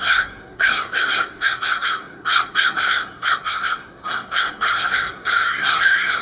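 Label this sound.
crow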